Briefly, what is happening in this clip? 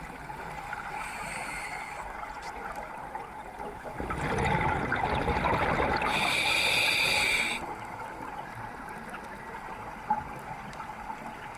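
A scuba diver breathing underwater through a regulator.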